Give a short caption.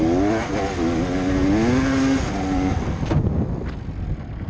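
GasGas 250 EC enduro motorcycle engine revving up and falling back again and again as the rider accelerates and shifts.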